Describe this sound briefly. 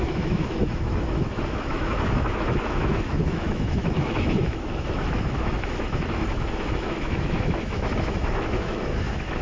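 Wind buffeting the microphone while riding a hardtail mountain bike down a dirt trail, mixed with the tyres rolling over packed dirt and leaf litter. The noise is steady and unbroken, heaviest in the low end.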